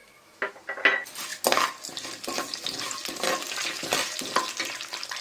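Chana dal, urad dal, cumin and mustard seeds sizzling in hot ghee and oil in a metal pan as they are stirred. A few clinks and scrapes on the pan come in less than half a second in, and a steady crackling sizzle follows.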